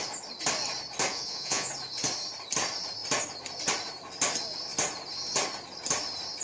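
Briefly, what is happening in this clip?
Mechanical forging power hammer striking hot steel in a steady, even rhythm of sharp blows as a spade blank is forged.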